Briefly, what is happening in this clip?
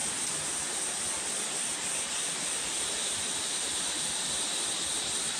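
Steady forest ambience: a high, even insect drone over a constant hiss.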